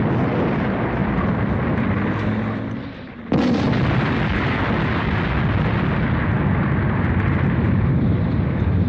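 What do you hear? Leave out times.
Film battle sounds of explosions.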